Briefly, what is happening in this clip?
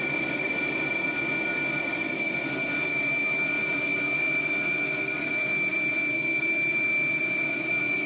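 Air rushing through an aeroacoustic flow-test duct, with a loud, steady high-pitched whistle from a flow-excited cavity resonating against its piezoelectric membrane. An even rush of air noise lies beneath the whistle.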